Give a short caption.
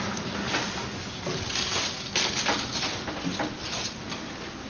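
Hand spreading and pressing down moistened long-fiber sphagnum moss over terrarium soil: soft, irregular rustling and crackling.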